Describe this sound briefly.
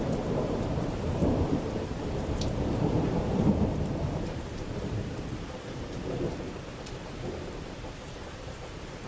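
Thunder rolling overhead over steady rain.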